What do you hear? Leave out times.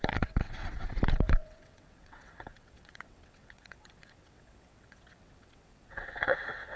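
Footsteps crunching in fresh snow, faint and irregular.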